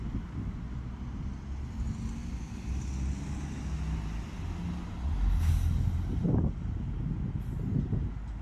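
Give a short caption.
Street traffic: a Stagecoach double-decker bus's engine running as it moves off.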